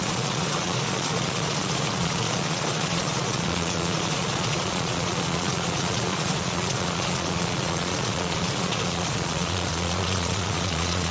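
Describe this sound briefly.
Steady rain sound with several low, steady tones beneath it, the 'frequencies' of a binaural affirmation track.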